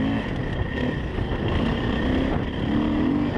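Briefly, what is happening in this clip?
Husaberg FE350 dirt bike's single-cylinder four-stroke engine running under load while ridden off-road, its revs rising and falling with the throttle over rough ground.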